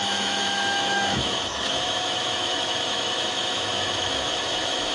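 DM-200 lens drilling machine's drill motor running with a steady high whine. A lower hum underneath stops about one and a half seconds in, as the tone of the machine shifts.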